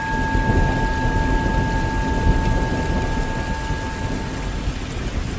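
Rumbling, rain-like noise like a thunderstorm. Over it a steady ringing tone with a higher overtone fades out about four and a half seconds in.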